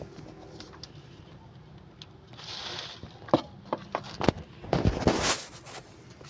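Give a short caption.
A small metal cup scraping into a plastic tub of crumbly compost and pouring it into a polythene grow bag: several short rustling pours with a few sharp clicks of metal against plastic.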